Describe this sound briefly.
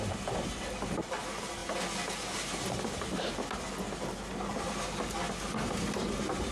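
Handling noise.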